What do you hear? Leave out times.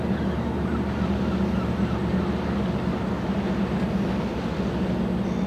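Low, steady hum of the cruise ship Azamara Pursuit's engines and onboard machinery as the ship passes under way.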